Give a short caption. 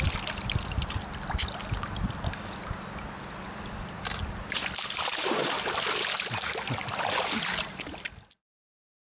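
Shallow lake water sloshing and trickling as a large mirror carp is held in the margin.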